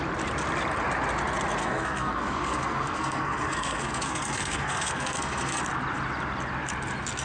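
A freshly landed pompano flapping on a concrete pier, its metal lure and hooks clicking and clattering against the stone in quick irregular bursts. The bursts start about a third of the way in and are thickest near the end, over a steady rushing background.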